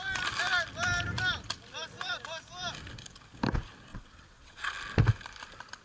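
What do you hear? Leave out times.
Paintball markers firing around the field: scattered sharp pops and clicks throughout.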